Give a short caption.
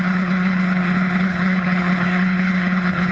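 XTM Rail RC buggy driving fast over grass: its motor and drivetrain whine, rising and falling with the throttle, over wind rumble on the car-mounted camera.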